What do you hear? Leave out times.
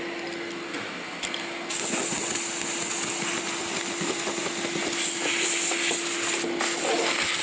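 Compressed-air blast nozzle blowing old paint off a wooden door.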